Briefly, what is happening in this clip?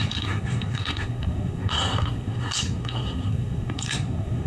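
Handling noise from an AR-15 lower receiver and polymer pistol grip being turned over in the hand: scattered small clicks and rubbing of parts.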